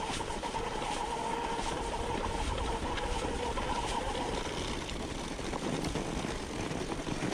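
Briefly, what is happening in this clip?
Mountain bike rolling down a packed-snow track: a steady rush of the tyres over the snow, with many small clicks and rattles from the bike.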